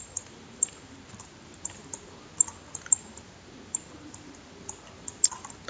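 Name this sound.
computer mouse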